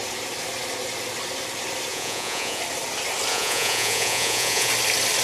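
GE top-load washing machine filling: water rushing steadily into the tub through the inlet valve, growing louder about two and a half seconds in.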